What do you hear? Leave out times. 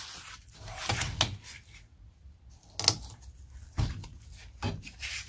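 A heavy Sissoo (Indian rosewood) bowl blank is shifted and turned on a workbench. It makes scattered short rubbing and scraping sounds of rough wood and gloved hands against the bench, with a few soft knocks and quiet gaps between them.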